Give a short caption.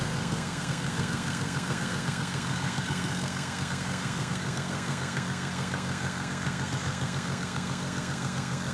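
Small snowmobile engine running steadily.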